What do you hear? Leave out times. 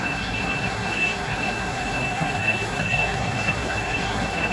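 A van's engine running close by.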